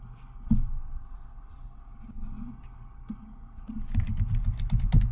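Computer keyboard typing and mouse clicks in scattered taps, with a dull low thump about half a second in and a low rumble near the end, over a faint steady hum.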